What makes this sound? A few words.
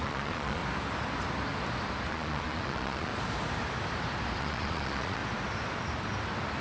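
ambient noise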